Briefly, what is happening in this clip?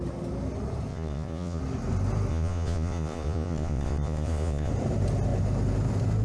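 Volvo B9TL bus's diesel engine heard from inside the lower deck, pulling hard.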